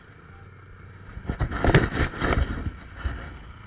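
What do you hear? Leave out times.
ATV engines running in a muddy creek.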